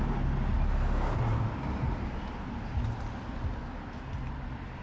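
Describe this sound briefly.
Road traffic: a steady low rumble, with vehicles passing that swell and fade several times.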